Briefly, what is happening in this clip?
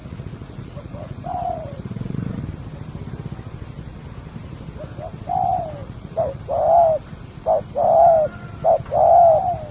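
Spotted dove cooing.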